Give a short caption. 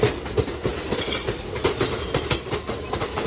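Kawasaki R211A subway car with Alstom OptONIX IGBT-VVVF propulsion running at speed, its wheels clicking rapidly over the rail, over a steady hum from the traction equipment.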